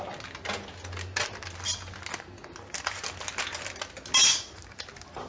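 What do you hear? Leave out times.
Kitchen handling noises around a pan of cashew mixture: irregular light clicks and taps, like utensils and a packet being handled.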